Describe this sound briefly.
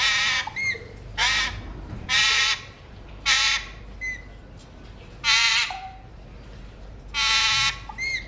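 Alexandrine parakeets calling.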